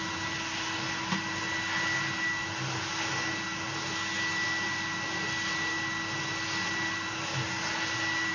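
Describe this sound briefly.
1988 Numatic Henry HVR200 cylinder vacuum cleaner running steadily, its motor giving an even, high whine over a constant rush of suction air.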